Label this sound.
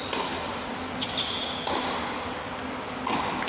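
tennis ball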